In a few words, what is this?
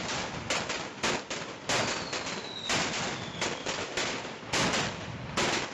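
firecracker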